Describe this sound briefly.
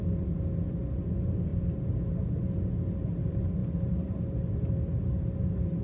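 Steady cabin noise inside an Embraer 190 during taxi: a low rumble from its GE CF34 turbofan engines with a steady hum.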